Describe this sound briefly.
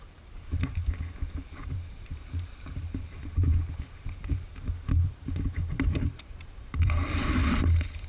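Wind buffeting the camera's microphone in uneven gusts.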